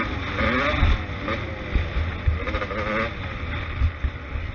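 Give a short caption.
Dirt bike engine revving up and down repeatedly while being ridden around a motocross track.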